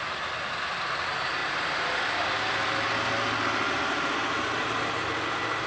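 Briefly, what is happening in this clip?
Heavy truck engine running at low speed, with steady road and tyre noise that swells slightly mid-way and eases off.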